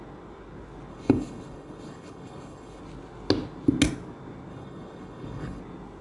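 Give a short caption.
A metal spoon clinking now and then against a glass bowl while stirring a wet ground green chili paste.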